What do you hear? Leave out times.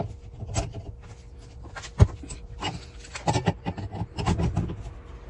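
Scattered clicks, scrapes and metal knocks of a flat steel mounting bracket being gripped with pliers and bent by hand in a bench vise, over a faint steady hum.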